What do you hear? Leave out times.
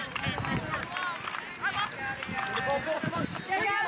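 Many overlapping high voices of girls and young women shouting and calling across an open field.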